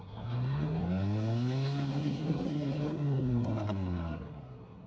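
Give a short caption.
Off-road 4x4's engine under load on a steep rocky climb.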